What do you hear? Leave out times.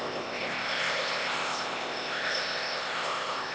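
Boeing 737-800's twin CFM56-7B turbofan engines on the takeoff roll.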